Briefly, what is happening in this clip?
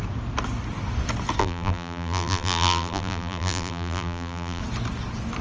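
TOYO sliding paper trimmer cutting a card.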